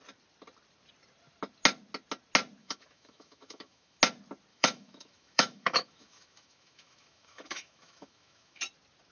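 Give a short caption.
Irregular sharp taps and clinks of a metal tool striking a stone brick, in uneven clusters.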